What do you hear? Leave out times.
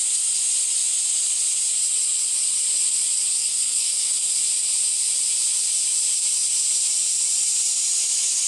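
A dense chorus of summer insects: a steady, high-pitched shrilling with a fast pulsing texture.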